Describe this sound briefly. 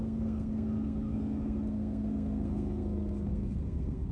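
1965 Ford Mustang's 289 V8, fed one barrel per cylinder by an individual-runner setup with twin 1200 cfm venturiless Holley carburetors and exhausting through Tri-Y headers, running hard on the road.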